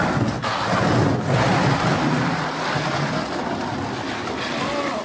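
A refrigerator being pushed along asphalt on its back, scraping and rumbling continuously under the load of a person riding on it. The scraping stops shortly before the end.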